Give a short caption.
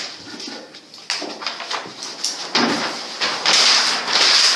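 A large flipchart sheet being turned to a blank page.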